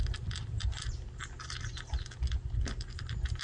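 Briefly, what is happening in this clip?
A cat crunching dry kibble from a ceramic bowl: a quick, uneven run of small crunches and clicks.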